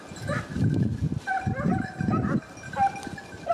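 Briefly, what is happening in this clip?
A pack of hunting hounds baying and yelping in quick overlapping calls, giving tongue on wild boar that have been pushed from cover.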